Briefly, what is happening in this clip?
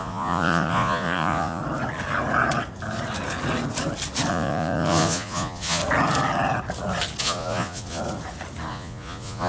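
Several Boston terrier puppies growling in play as they pull together on a chew ring, in uneven rasping spells with short pauses and scattered sharp clicks. The growls are play, not aggression.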